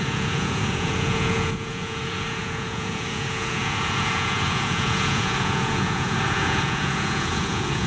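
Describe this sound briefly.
Claas Lexion 600 TT tracked combine harvester running under load, cutting and threshing oilseed rape: a steady engine and machinery drone with a faint whine. It grows slowly louder as the machine comes nearer.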